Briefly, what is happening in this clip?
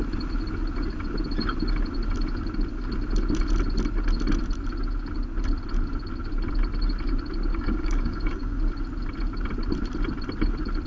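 Subaru Baja driving along a gravel road, heard from a camera on its roof rack: a steady rumble of engine, tyres on gravel and wind, with scattered small clicks and knocks.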